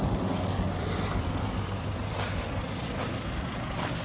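A car approaching over a dirt track, its engine running steadily.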